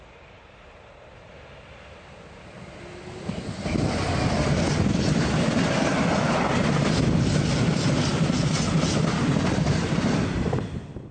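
Class 66 diesel freight locomotive approaching and passing close by, its engine growing louder until it passes about three and a half seconds in. A rake of covered steel-carrying wagons then rumbles and clatters past on the rails, and the sound cuts off suddenly near the end.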